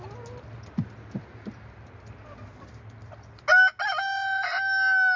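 Chickens clucking while they feed, with a few short knocks, then a rooster crows loudly for nearly two seconds near the end.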